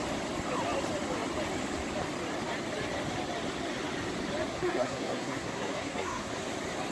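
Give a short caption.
Ocean surf washing steadily onto the beach, mixed with distant voices of people in the water.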